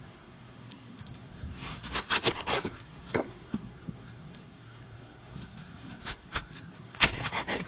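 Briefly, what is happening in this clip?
Chef's knife slicing through eggplant and hitting the cutting board.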